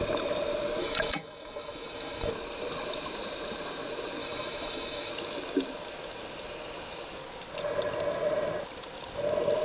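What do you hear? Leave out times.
Muffled underwater sound picked up through a compact camera's waterproof housing: a steady watery hiss with short swells of sloshing now and then, and scattered sharp clicks and knocks.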